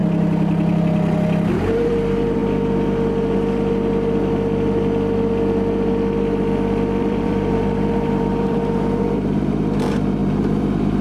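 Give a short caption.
John Deere 2210 compact tractor's three-cylinder diesel engine running steadily under way.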